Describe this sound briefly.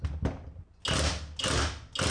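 Workshop hand-tool work on the moped's parts: an irregular run of sharp knocks and clicks mixed with short scraping strokes, coming faster and louder in a run of strokes late on.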